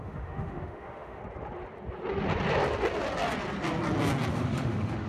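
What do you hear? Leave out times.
F-16 fighter jet flying past overhead.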